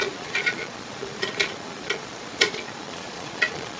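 Light metallic clicks and taps at irregular intervals as the trigger pin is worked through a Tapco G2 trigger group and into an AK receiver.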